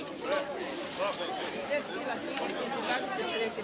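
Market chatter: several people talking at once, their voices overlapping.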